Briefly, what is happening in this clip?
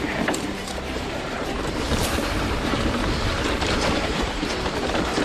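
Wind rushing over the microphone while a Giant Reign E+ electric mountain bike rides a rough trail on Maxxis Assegai tyres, with the tyres rolling on dirt and several sharp knocks and rattles as the bike hits bumps.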